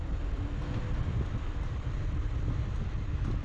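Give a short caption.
Wind rumbling on the microphone of a moving electric bicycle.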